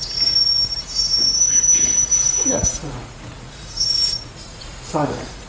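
A thin, steady high-pitched whistling tone for about three seconds, returning briefly about four seconds in, over faint murmuring in a quiet auditorium.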